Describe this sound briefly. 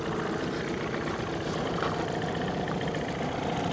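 Small boat's outboard motor idling steadily at low speed, with a few faint clicks.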